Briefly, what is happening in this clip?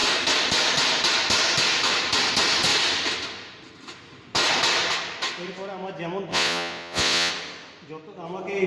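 Chipping hammer striking the slag off a fresh arc-weld bead on steel plate.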